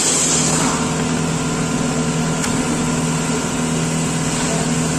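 A steady machine hum runs underneath, with a short scraping rustle at the start and one sharp click about two and a half seconds in, as the engine control module is pulled out of its bracket.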